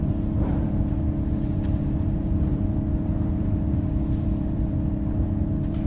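Cavaillé-Coll pipe organ sustaining a quiet chord of a few steady pipe tones over a low rumble, after a loud passage has died away. A few faint clicks from the stop knobs and key action sound now and then.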